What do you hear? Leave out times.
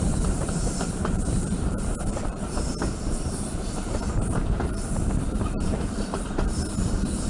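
Railway carriage wheels running on a curve, heard from an open carriage window: a steady rumble with irregular clicks over the rail joints and a high squeal that comes and goes as the wheel flanges rub against the curving rail.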